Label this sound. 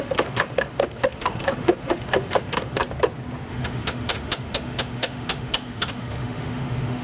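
wok and ladle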